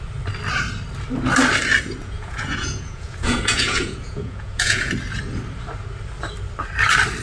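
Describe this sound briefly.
Hands squeezing and kneading chopped banana blossom in a stainless steel tray.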